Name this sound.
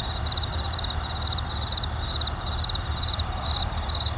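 cricket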